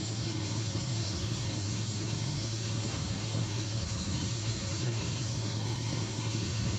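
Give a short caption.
Fishing boat's engine running steadily at an even pitch, a constant low hum under a continuous hiss.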